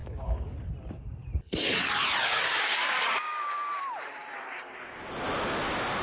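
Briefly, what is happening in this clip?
A high-power rocket motor ignites and lifts off.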